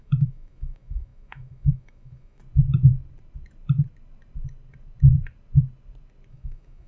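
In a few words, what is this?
clicks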